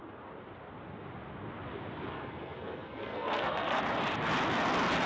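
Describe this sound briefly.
F-35 fighter jet's F135 turbofan engine, loud jet noise as the jet takes off and flies low past.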